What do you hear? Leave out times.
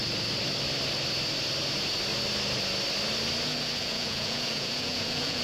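Modified pulling tractor's engine running hard under load down the track, a loud continuous noise whose pitch climbs slowly.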